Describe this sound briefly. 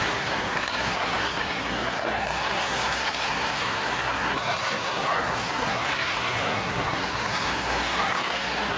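Steady, noisy din of a live ice hockey game in a rink, with faint distant voices mixed in.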